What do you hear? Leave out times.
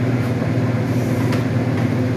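Steady low machine hum, like a fan or motor running in the shop, with a few faint clicks and taps as a heating cable is handled and laid out on a board.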